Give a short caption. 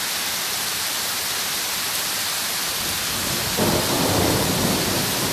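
Steady rain falling on trees.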